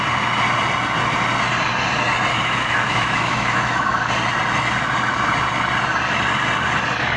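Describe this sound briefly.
Handheld gas torch flame hissing steadily while brazing copper refrigerant pipe joints, with a steady low hum underneath.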